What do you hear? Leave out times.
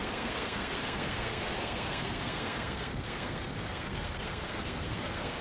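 A waterfall close by: a loud, steady rush of falling water and spray with no let-up.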